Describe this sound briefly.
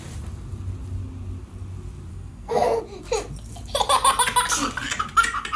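A baby laughing in several bursts.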